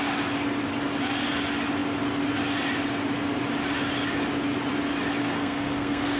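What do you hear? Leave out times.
Feeder section of a carton folder-gluer running: a steady motor hum under its moving belts.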